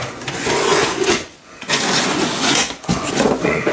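Cardboard shipping box being handled and shifted on a table: irregular scraping and rustling of cardboard, with a brief lull about one and a half seconds in.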